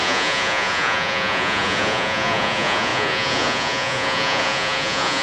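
Fighter jet flying a display overhead, its engine heard as a loud, steady rush of noise with no breaks.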